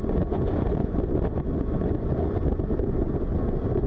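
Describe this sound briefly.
Motorcycle riding at road speed, heard through a helmet-mounted microphone: steady wind rush over the engine running underneath.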